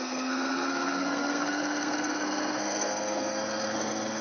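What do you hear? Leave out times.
Sewing machine motor spinning a ping-pong ball on a bearing and shaft assembly.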